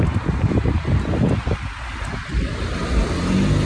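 Wind buffeting a phone microphone along a street, with a car going by; its engine hum builds up near the end.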